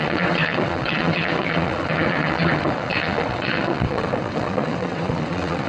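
Manual typewriter keys clacking in quick, irregular strokes, stopping about three and a half seconds in, over the steady hiss of an old film soundtrack.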